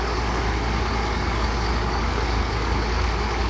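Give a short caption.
Diesel engine of a sand-pumping barge running steadily, with the rushing hiss of water jetting from a hose.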